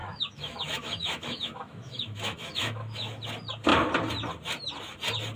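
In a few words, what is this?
hand saw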